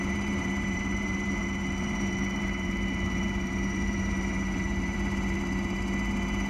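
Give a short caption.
Steady engine drone heard from on board a flying aircraft: a constant low hum under a high whine, with no change in power.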